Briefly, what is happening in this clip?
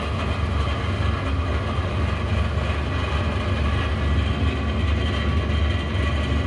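LDPE film recycling machinery (agglomerator and extrusion line) running with a loud, steady hum.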